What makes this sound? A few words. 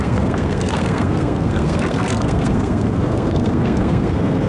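flowing water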